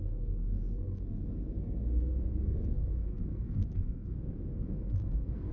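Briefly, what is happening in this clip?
Car driving along an asphalt road, heard from inside the cabin: a steady low rumble of tyres and engine.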